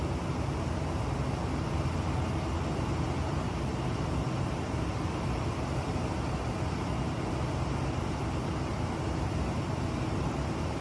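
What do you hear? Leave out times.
Cessna 188 agricultural plane's piston engine and propeller running steadily in flight, heard from inside the cockpit: a loud, even drone with a strong low hum.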